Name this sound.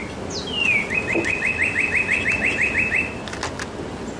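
songbird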